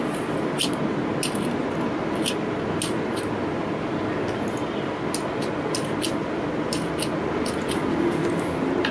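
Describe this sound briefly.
Sharp little metal clicks from the clutch mechanism of a Koh-I-Noor Versatil 5900 all-metal 2mm clutch pencil as its push button opens and closes the jaws that grip the lead. The clicks come irregularly: a few loud ones.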